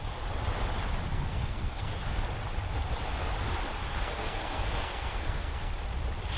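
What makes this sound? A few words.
ocean waves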